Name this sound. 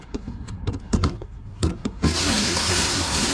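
cordless ratchet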